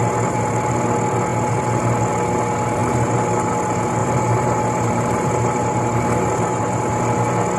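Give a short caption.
Vertical milling machine running steadily.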